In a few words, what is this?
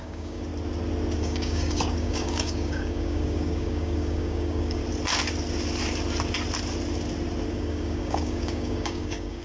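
plastic wrap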